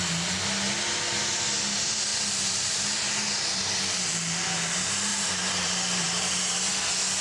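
Modified International 966 pro stock pulling tractor, its turbocharged diesel built up from a 466 block to well over 600 cubic inches, running flat out under load as it pulls the sled. The engine note wavers slightly, with a high steady whine above it.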